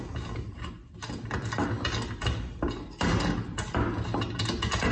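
Hand rivet-nut tool ticking and clicking as its knurled wheel is turned to unscrew the threaded mandrel from a freshly set threaded rivet nut in sheet metal. One sharper, louder clack comes a little past halfway.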